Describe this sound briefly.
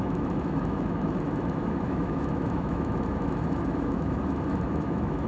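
Jet airliner cabin noise in flight: a loud, steady drone of engines and rushing air, heaviest in the low range, with a few faint steady tones above it.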